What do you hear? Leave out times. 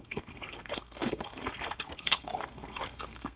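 Close-miked chewing of a mouthful of steamed shellfish: wet mouth sounds with many small clicks and crunches, easing off briefly a few times.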